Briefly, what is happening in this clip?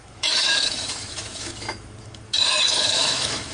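Long metal fire tool knocking and scraping across the hot floor of a wood-fired pizza oven as burning coals are pushed to the side.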